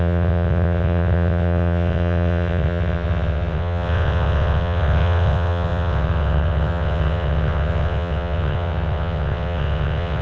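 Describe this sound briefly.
Massey Ferguson 35 tractor engine running steadily while pulling a plough through soil.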